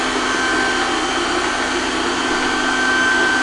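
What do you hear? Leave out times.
Robot vacuum cleaner running as it drives across the floor: a steady motor whir with a low hum and a higher whine held throughout.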